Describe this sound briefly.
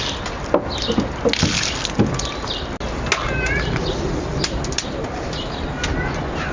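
Large curved chopping knife chopping minced meat and onion on a wooden board: rapid, irregular knocks.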